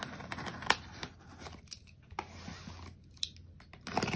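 A mail package being opened by hand: packaging rustling and tearing, with a few sharp clicks.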